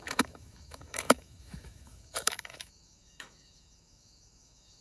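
Latches of a hard-shell saxophone case snapping shut: a run of sharp metal clicks in small clusters over the first three seconds, with a last click a little later. A faint, steady high insect chirring runs underneath, and after the clicks only that remains.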